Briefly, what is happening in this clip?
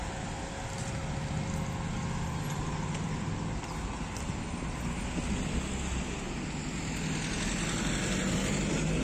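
Road traffic: cars driving past one after another over a steady low rumble, each pass swelling and fading.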